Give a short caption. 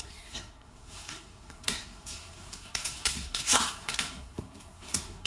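A dog's claws clicking and tapping irregularly on a vinyl floor as it moves about.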